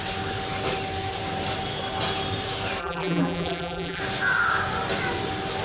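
Soft rustling of hands lifting and working through long wet hair, over a steady low electrical hum. A short louder sound comes about four and a half seconds in.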